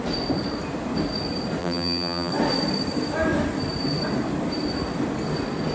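Indian Railways sleeper coaches of a departing express rolling past, their wheels rumbling on the rails. A thin, high, steady squeal comes and goes over the rumble.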